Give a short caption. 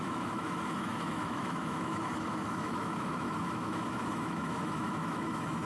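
Waste-oil burner firing on vegetable oil into a converted gas water heater's burner chamber: a steady, even rushing noise with a constant hum, unchanging throughout, the oil flow set for a stable flame.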